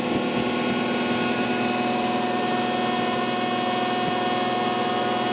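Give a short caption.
Horizontal directional drilling rig's engine running steadily under load.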